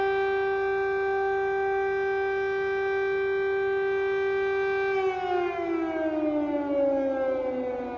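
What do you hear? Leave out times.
Air raid siren sounding a steady wail.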